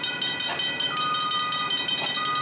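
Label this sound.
crossing bell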